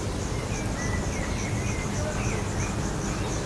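Insects chirping steadily in a high, even pulse about three times a second, with a few faint bird calls.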